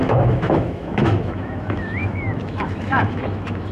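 Footsteps climbing a stairwell: a few separate knocks, with a short high wavering whistle around the middle.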